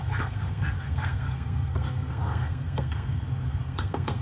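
A plastic spatula stirring a chili garlic sauce in a pan over a steady low hum, with a quick run of sharp clicks about four seconds in as the spatula knocks against the pan.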